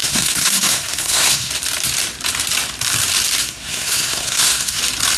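Clear plastic cover film on a diamond painting canvas crinkling as hands smooth it back down over the sticky canvas, in a run of uneven rustles.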